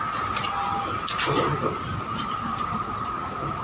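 Scissors and an orchid's flower stalk being handled: a few faint clicks, the sharpest about a second in, over a faint steady tone.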